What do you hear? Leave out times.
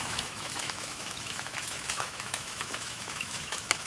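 Rain falling.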